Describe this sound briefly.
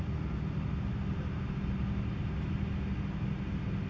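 Steady low mechanical drone, like a running engine: a constant hum that holds one pitch over a low rumble.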